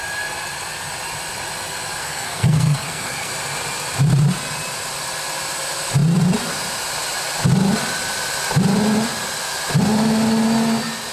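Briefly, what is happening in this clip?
Mi-2 helicopter's GTD-350 turboshaft engine on start-up. The electric starter spins the rotor up with a thin whine that rises steadily in pitch.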